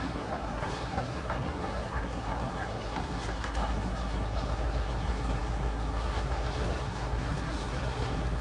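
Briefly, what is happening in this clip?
Cabin drone of a Scania K360iB coach cruising on a highway.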